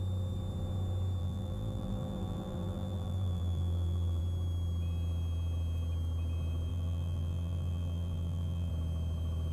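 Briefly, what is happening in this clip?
Cessna 182T's six-cylinder engine and propeller running steadily at low power on landing, a deep drone with a thin high whine above it that slowly falls in pitch.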